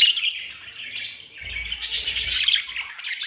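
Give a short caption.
A flock of budgerigars chattering and warbling, with many overlapping chirps and squawks and no break.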